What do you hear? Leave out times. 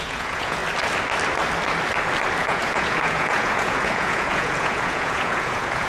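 Audience applauding at a steady level.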